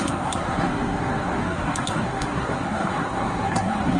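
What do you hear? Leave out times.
Computer mouse clicking.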